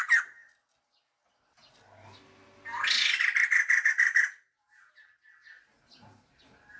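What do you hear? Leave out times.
Female white-crested laughingthrush calling in three loud bursts of rapid repeated notes.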